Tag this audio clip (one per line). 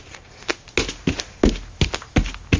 dancing
percussive
hard-surface
bare-feet
Feet